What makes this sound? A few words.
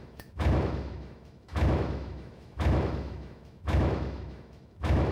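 thud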